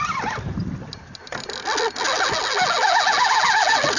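Fishing reel drag buzzing as a hooked fish runs and pulls line off the spool, starting about one and a half seconds in, its pitch wavering with the fish's pull.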